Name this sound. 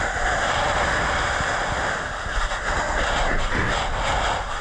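underwater water noise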